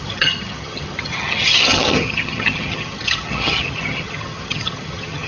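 Close-up eating sounds of noodles (pancit palabok): a short hissy slurp about one and a half seconds in, with soft mouth clicks and chewing around it.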